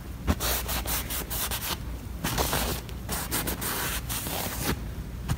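A blue paper shop towel rubbed briskly over an engine's main bearing cap to clean it: a dry scrubbing hiss in about three bouts, with short pauses between.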